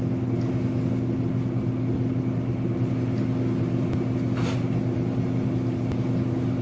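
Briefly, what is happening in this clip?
Steady machine hum, like a fan or air handler running, with a few faint light clicks at wide intervals.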